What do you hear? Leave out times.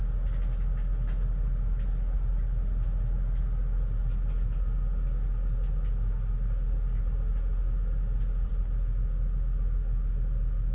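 Steady low rumble of a EuroCity passenger train running along the line, wheels on the rails, heard from inside the coach, with faint scattered clicks and rattles.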